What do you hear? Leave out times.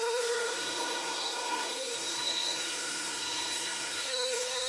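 Router spinning in a router table, cutting the edge of a plywood board fed along the bit: a steady motor whine whose pitch dips and shifts slightly as the cut loads it.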